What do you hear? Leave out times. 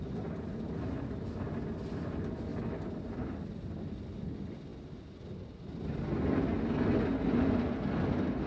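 Red brushes of a PDQ Tandem Surfline automatic car wash scrubbing and slapping against the car body amid water spray, heard from inside the car.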